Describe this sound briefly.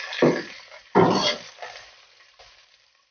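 Slotted spatula stirring and scraping sliced aromatics, tomato and petai as they sizzle in hot oil in a wok.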